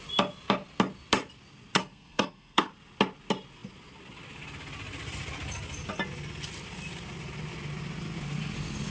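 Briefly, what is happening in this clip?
Butcher's cleaver chopping through goat head and leg pieces on a chopping block.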